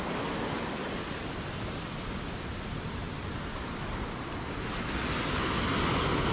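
Ocean surf breaking and washing up a sandy beach, with wind buffeting the microphone; the wash grows louder over the last two seconds.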